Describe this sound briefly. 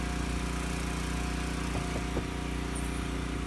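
A small fishing boat's motor running steadily at an even, unchanging pitch.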